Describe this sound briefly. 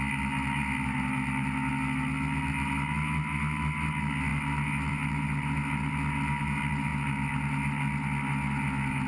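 Multirotor tricopter's electric motors and propellers, picked up by the onboard camera as a steady multi-toned whine. The pitch shifts slightly a few times as the throttle changes.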